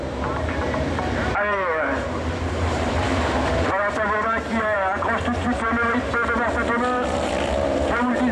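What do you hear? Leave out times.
Several autocross racing buggies on a dirt track, their engines revving up and down and overlapping as they run through the gears.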